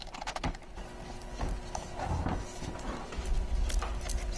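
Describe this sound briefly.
Hard plastic and metal parts of a Torqeedo throttle and its extension arm being handled and fitted together on a bench: a run of irregular clicks, taps and light clinks.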